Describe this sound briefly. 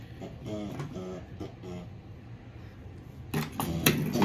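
Plastic toy trucks clattering and knocking as they are handled.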